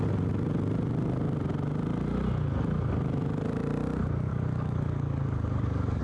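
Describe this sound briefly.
Supermoto motorcycle engine heard from on board while riding, its pitch climbing and dropping again and again as it accelerates and changes gear.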